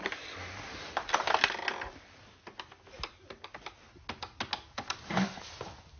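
Rustling, then a run of quick, irregular light clicks as a corded desk telephone is handled and dialled.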